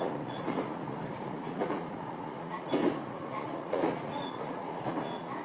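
Running sound inside a JR East E721 series electric train: a steady rumble of wheels on rail, with the wheels knocking over rail joints about once a second.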